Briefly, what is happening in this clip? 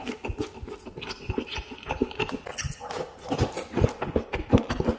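Close-miked eating of crispy fried chicken: crunching through the fried coating, with wet chewing and lip smacking.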